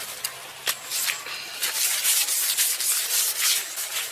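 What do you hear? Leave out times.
A leaf scrubbed in quick, scratchy strokes along the skin of a whole boal (wallago) catfish lying on a banana leaf, rubbing off the dark marks on its skin.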